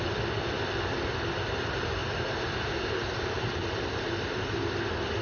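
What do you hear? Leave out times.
Turbofan engines of taxiing jet airliners, including a Qatar Airways Airbus A330, running at taxi power: a steady whine over a rumble.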